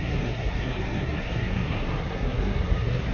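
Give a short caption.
Steady low rumble of a motor vehicle engine running.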